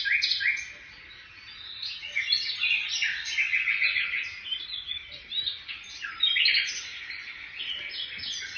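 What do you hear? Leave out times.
Small songbirds chirping and trilling without a break, in quick runs of repeated high notes.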